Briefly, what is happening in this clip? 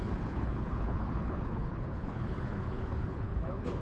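Steady city traffic noise from a nearby road.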